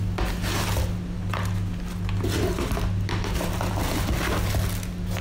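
Soft rustling and scattered light clicks close to the microphone, typical of a phone or clothing being handled, over a faint steady low electrical hum.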